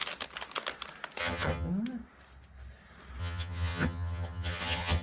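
Plastic punched pockets in a ring binder crinkling and clicking as the pages are handled and turned, with a few sharper knocks, the loudest about four seconds in, and a brief low murmur about two seconds in.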